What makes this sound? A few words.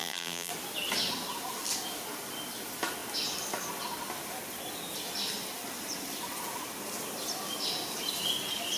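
outdoor ambience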